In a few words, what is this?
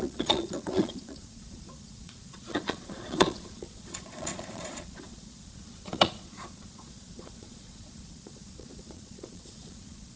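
sewing machine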